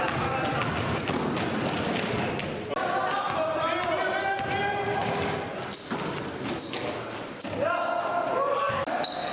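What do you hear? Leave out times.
Sounds of a basketball game in a gym: a basketball bouncing on the court, with players' and onlookers' voices, echoing in the large hall.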